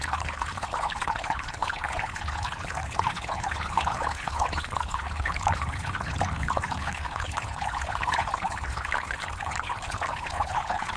Bonya Residence Ghana - Little Stream in Bonya residence Ghana.
Little Stream in Bonya residence Ghana.
Date: 09.04.2022. Time: 8am. Temperature: 32°C.
subtle human and bird activity.
Format: AB.
Recording Gear: Zoom F4, RODE M5 MP.
Field and Monitoring Gear: Beyerdynamic DT 770 PRO and DT 1990 PRO.
Best listening with headphones for spatial immersion.